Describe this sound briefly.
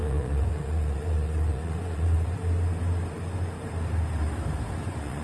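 Steady low rumble from a stovetop steamer: water boiling in the pan on the burner under a dish of fish.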